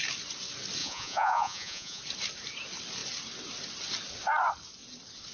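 An animal giving short barks, twice, about three seconds apart, over a steady high hiss.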